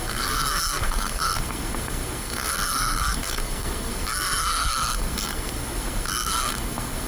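Abu Garcia fishing reel whirring in four short spurts, each under a second and about two seconds apart.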